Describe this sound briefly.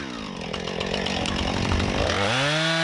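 Two-stroke chainsaw running at high revs while cutting through a felled log. Its pitch dips again and again as the chain bogs in the cut.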